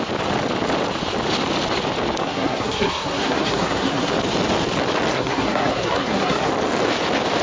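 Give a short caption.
Strong wind buffeting the microphone, a loud, steady rushing noise.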